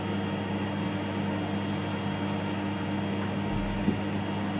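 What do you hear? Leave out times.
Canister vacuum cleaner running steadily: a constant motor drone with several held pitches over an airy hiss. A few light knocks now and then.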